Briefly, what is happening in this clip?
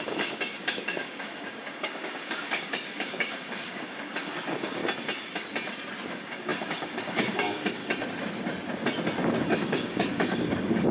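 Freight train of tank cars rolling past, wheels clicking steadily over the rail joints.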